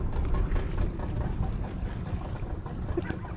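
Wind buffeting the microphone: an uneven low rumble, with a few faint small clicks.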